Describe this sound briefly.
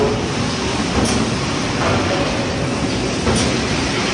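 800-ton Sumitomo hot forging press running.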